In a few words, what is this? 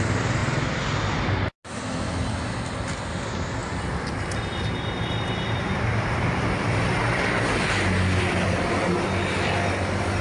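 traffic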